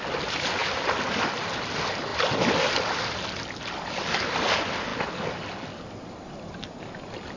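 Water splashing and sloshing from someone swimming across a pool, in irregular surges for about the first five seconds, then settling to a quieter lapping.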